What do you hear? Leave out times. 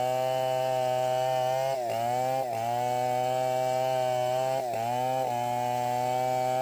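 Two-stroke chainsaw cutting through a felled log.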